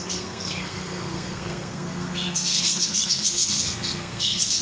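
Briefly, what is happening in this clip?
Many caged birds calling together.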